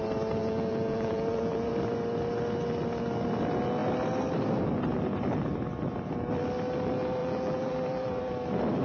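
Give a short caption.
Sport motorcycle engine running hard at track speed, heard from on board with wind rushing over the microphone.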